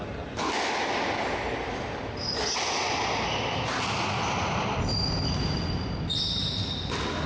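Squash rally: a series of sharp hits about one to two seconds apart as the ball is struck by rackets and strikes the walls, with shoes squeaking high on the wooden court floor between shots.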